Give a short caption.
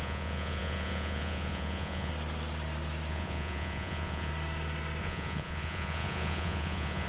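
Compact tractor's diesel engine running steadily as its front loader and grapple carry a log.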